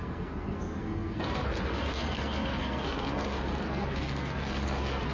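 Steady outdoor background noise: a rushing haze with a low rumble, stepping up louder and brighter about one and a half seconds in.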